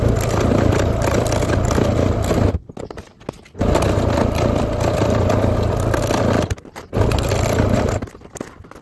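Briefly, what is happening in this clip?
Electric sewing machine stitching a single straight line around the edge of a napkin-and-fabric envelope.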